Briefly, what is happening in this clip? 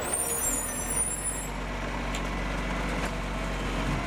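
Side-loading recycling truck's diesel engine running steadily while its automated arm lifts and empties a wheelie bin.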